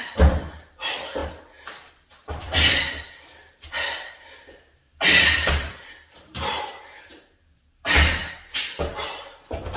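A man breathing hard through a set of dumbbell plank rows: forceful exhales and gasps about once a second, some starting with a dull thud.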